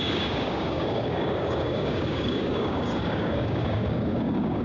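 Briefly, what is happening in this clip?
Boeing VC-137C (707) jet engines, Pratt & Whitney TF33 (JT3D) turbofans, loud as the aircraft rolls past at speed on the runway, with a steady high fan whine. The whine fades out first.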